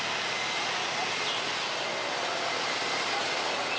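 Airbus A320 jet engines at take-off power during the take-off roll, heard from a distance as a steady, even rushing noise. A few faint high chirps sound over it.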